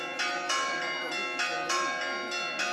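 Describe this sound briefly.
Church bells ringing in a fast, continuous peal.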